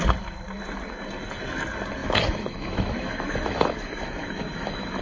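Traxxas TRX4 RC crawler driving on a trail: its small electric motor and drivetrain running, with a few sharp knocks of tyres and chassis on rocks.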